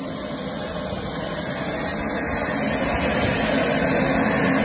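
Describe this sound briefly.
Cretel crate washing machine running, its water jets spraying inside the wash tunnel as a steady rushing noise.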